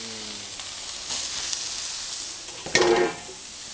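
Blackened-seasoned tripletail fillets sizzling on an oiled flat-top griddle. The sizzle swells a little over half a second in as a second fillet goes down. A short, louder pitched sound cuts in about two and a half seconds in.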